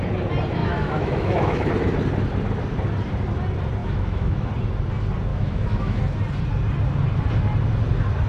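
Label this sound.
background noise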